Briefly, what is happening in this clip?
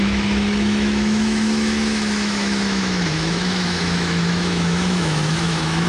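Limited Pro Stock pulling tractor's turbocharged diesel engine running flat out under load on a pull. The engine note wavers up and down through the pass.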